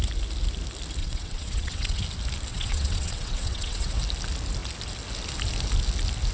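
Bacon sizzling in a pan over a small twig-burning Firebox stove, with scattered little pops and crackles throughout, over a steady low rumble.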